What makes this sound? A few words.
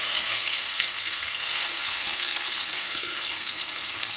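deep frying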